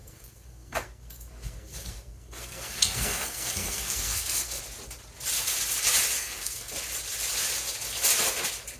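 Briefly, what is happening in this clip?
Clear plastic packaging crinkling and rustling in the hands as a costume boot is unwrapped.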